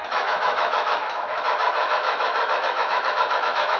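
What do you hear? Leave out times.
Loud, steady hiss like static, with a faint steady tone in it.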